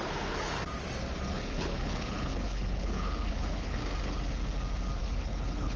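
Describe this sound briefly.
Heavy road-works machinery running steadily, a truck's diesel engine noise with a high beep repeating in short pulses, like a reversing alarm.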